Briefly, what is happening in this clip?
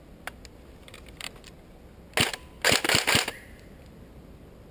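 Tokyo Marui G36C recoil-shock airsoft electric rifle firing close by.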